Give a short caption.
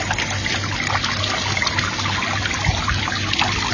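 Water trickling steadily.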